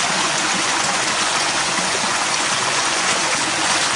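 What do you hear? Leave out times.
Small woodland creek running over rocks, a steady rushing and trickling.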